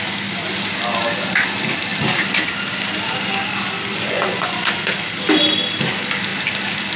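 Onion, capsicum and tomato masala frying in oil in a pan with a steady sizzle, broken by several sharp cracking taps as eggs are broken over the pan, the loudest cluster about five seconds in.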